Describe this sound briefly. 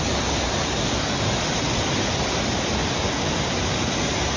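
Steady, unbroken rush of water pouring over falls and through a rocky stream.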